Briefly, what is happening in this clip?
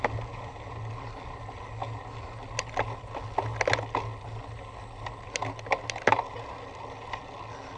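Cyclocross bike being ridden over rough ground: steady wind and tyre noise with scattered sharp rattles and knocks from the bike jolting over bumps.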